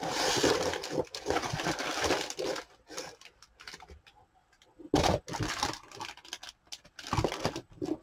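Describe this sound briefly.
Rummaging through a stash of rubber stamps.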